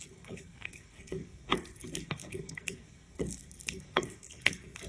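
Bengal cat eating wet food from a plate: irregular wet smacking and chewing clicks, with several sharper smacks in the second half.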